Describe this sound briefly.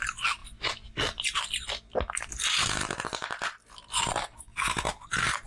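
Close-miked ASMR eating: a run of bites and chewing with sharp, crisp crunches, a few louder bites standing out among denser chewing.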